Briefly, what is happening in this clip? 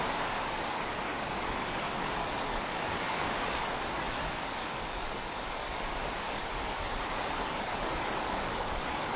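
Gentle Caribbean surf washing onto a sand beach.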